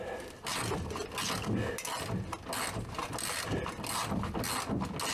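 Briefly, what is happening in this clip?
Ratchet wrench clicking in quick, uneven strokes as a rusty bolt is backed out of a VW Beetle's underside.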